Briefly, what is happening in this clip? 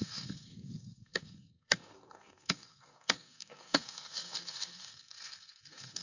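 Hand pruning shears snipping shoots and branches at the base of a young custard apple tree: a rustle of dry leaves and twigs.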